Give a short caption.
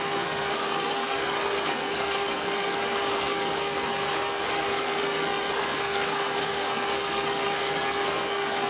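Crawler drill rig's power unit running steadily: a constant mechanical drone with an unwavering pitched hum over a hiss, with no change in speed or load.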